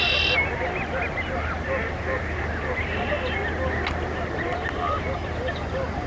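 A large flock of Canada geese on open water honking and calling continuously, many overlapping calls, with one louder, higher call right at the start. Two sharp clicks about three and a half and four and a half seconds in.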